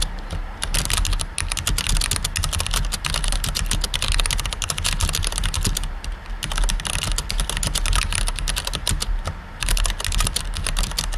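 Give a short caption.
Continuous fast typing on a white low-profile computer keyboard.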